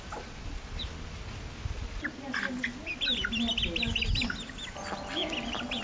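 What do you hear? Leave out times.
Hens and young chickens clucking and calling.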